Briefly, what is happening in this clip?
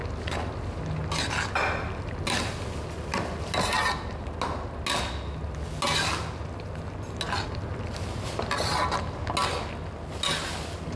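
Metal spatula stirring and scraping around a metal wok of pork and vegetables in gravy.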